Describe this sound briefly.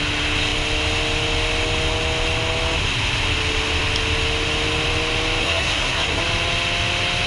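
Sport motorcycle engine under way.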